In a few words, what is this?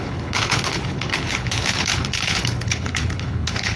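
pouring kibble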